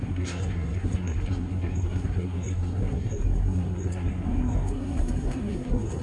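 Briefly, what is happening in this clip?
Hydraulic excavator's diesel engine running steadily, heard from the operator's cab, with a steady whine over it and a few knocks as the bucket digs and moves soil.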